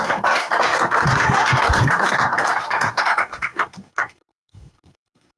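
Audience applause, many hands clapping, dying away about four seconds in.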